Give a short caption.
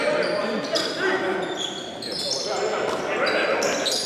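A basketball bouncing on a hardwood gym floor during play, with repeated sharp bounces, high-pitched sneaker squeaks and players calling out. All of it echoes in a large, nearly empty gym.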